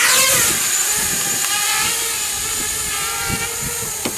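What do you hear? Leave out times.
Furibee X215 Pro racing quadcopter's brushless motors and propellers whining in flight, the pitch wavering up and down as the throttle changes.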